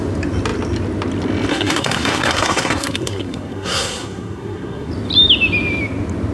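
Soundtrack of a quiet scene with a steady low rumble underneath, a quick clatter of small clicks about one and a half seconds in, and a short rush of noise near the middle. The loudest sound is a single high whistle that falls in pitch, about five seconds in.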